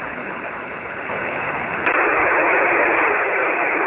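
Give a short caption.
Shortwave receiver hiss on an empty 40-metre SSB channel, with no signal audible.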